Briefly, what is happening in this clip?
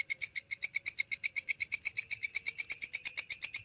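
Walang kecek bush-cricket (a katydid) stridulating: rapid trains of high, evenly pulsed ticks.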